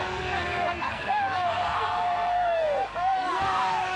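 Excited voices cheering with long, drawn-out shouts that swell and bend in pitch, over a background of crowd noise.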